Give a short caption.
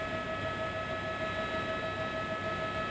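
Helicopter in steady cruising flight, heard inside the cabin: a constant high whine over a dense low rumble, with a slight fast flutter.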